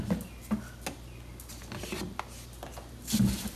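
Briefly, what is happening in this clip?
An umbrella cockatoo playing with a paint brush and a small dumbbell on a concrete floor.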